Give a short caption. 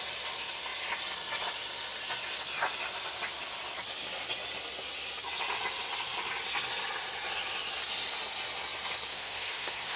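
CNC plasma cutting torch cutting through sheet metal: a steady, even hiss from the plasma arc and its air jet.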